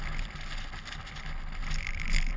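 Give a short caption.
SUV driving through snow, heard from a camera mounted on the outside of the car: steady wind and tyre rush with the engine's hum underneath.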